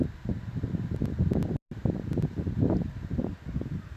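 Irregular low rumbling and rustling noise picked up by the microphone, rising and falling in short swells, with one brief dead gap about two seconds in.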